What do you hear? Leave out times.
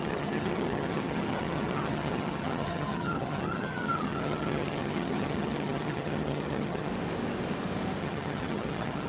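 Heavy monsoon rain falling on an umbrella close overhead, a loud, steady, dense patter, over a slow-moving passenger train rolling past.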